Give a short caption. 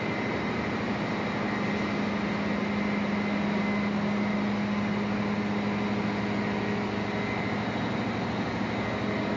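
Steady, loud machinery running in a ship's engine room, a constant low hum with a few steady higher tones over broad mechanical noise.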